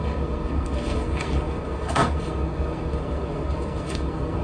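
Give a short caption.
Scattered light knocks and clatter from a metal pot light housing being handled on a metal workbench.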